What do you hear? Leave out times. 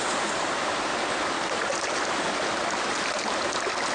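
River water running steadily.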